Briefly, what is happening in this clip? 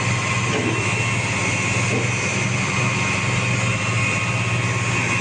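Track-laying machine's engine running with a steady low drone as its sleeper gantry crane travels along the flatcars.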